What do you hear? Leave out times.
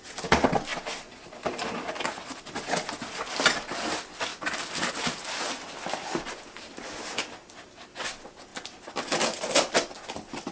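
Unboxing noise from a cardboard box and its plastic wrapping.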